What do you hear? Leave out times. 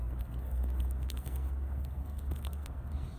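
Close handling noise.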